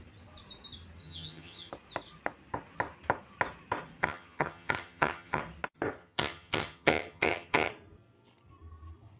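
Birds chirping over a steady background hiss, then a quickening run of about two dozen sharp, evenly spaced clicks that grows louder and stops abruptly.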